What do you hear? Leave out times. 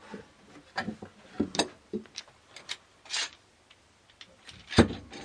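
Bar clamps being fitted and tightened across a panel of wooden boards: irregular knocks, clicks and scrapes of the clamp bars and jaws against the wood.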